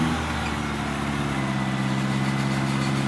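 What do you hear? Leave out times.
Farm tractor's engine revving up and down over and over as the front-end loader lifts logs, with a few sharp knocks.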